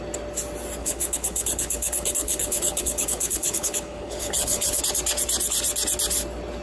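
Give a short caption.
Felt-tip marker rubbing back and forth on notebook paper in quick coloring strokes, in spells that stop and start several times.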